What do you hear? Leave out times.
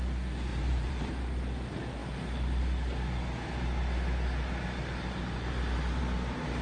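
Diesel railcar train running along the platform, its engine a heavy deep rumble.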